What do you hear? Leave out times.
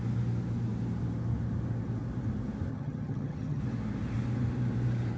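Car engine and road noise heard from inside the cabin.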